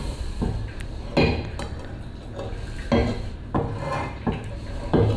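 A metal frying pan being tilted and swirled on a gas stove to spread a little oil, knocking and scraping against the burner grate about six times, the sharpest knock about one and a half seconds in.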